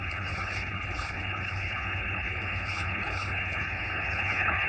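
Receiver hiss from a Xiegu X6100 HF transceiver's speaker in USB mode. It is a steady band noise cut off above about 3 kHz, swelling slightly near the end, with a few faint clicks.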